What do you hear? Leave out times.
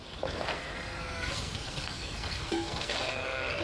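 A flock of sheep bleating, many overlapping calls at different pitches.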